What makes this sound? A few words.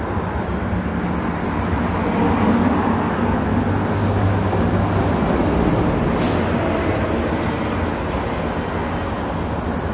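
bus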